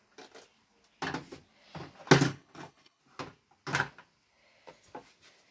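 Hard plastic knocking and clattering as a toy dump truck is handled and set down on a toy kitchen: a run of about ten irregular knocks, the loudest about two seconds in.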